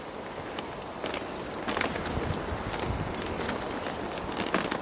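Insects chirping: a high chirp pulsing about three times a second over a steady high-pitched buzz, with a few faint ticks.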